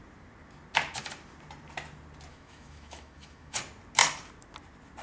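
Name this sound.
typewriter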